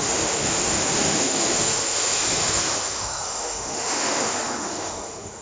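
Small sea waves breaking and washing up the beach. A rush of surf swells up at once and holds for a few seconds. A second, smaller wash comes about three and a half seconds in and fades away.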